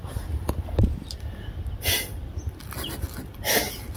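A man's held-back laughter: two short breathy bursts through the nose, about two seconds in and again near the end, with a single sharp tap about a second in.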